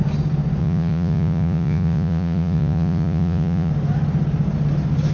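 A steady low mechanical drone like an idling engine, holding the same level throughout.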